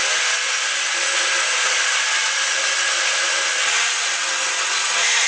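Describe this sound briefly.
Jigsaw cutting a curve in a pine board, its motor pitch wavering.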